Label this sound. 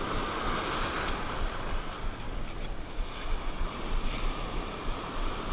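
surf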